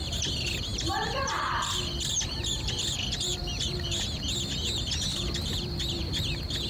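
Nestling songbirds begging from the nest with rapid, repeated high chirps, about four or five a second. A louder, lower call breaks in briefly about a second in.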